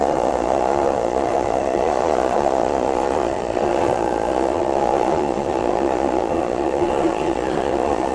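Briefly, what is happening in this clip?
Kawasaki Heavy Industries C151 metro train running between stations: a loud, steady running noise of wheels and motors on the rails.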